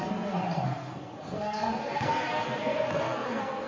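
A basketball bouncing on a painted concrete court, giving a few sharp knocks in the middle stretch, with voices or singing carrying on throughout.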